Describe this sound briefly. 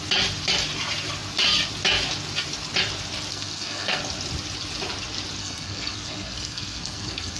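Finely ground dried shrimp sizzling in hot oil in a wok, with a metal spatula scraping and knocking against the wok in quick strokes as it is stirred.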